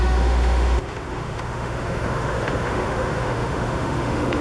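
Outdoor background noise: a steady low rumble that cuts off about a second in, followed by a softer steady hum with a few faint ticks.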